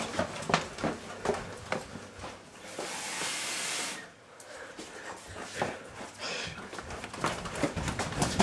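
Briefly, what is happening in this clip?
Hurried footsteps and knocks of people moving through a house.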